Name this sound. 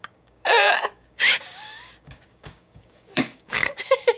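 laughter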